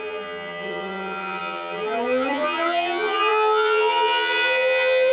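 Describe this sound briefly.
Elektror S4 (A) electromechanical siren sounding the fire-alarm signal. It holds its high tone of about 510 Hz.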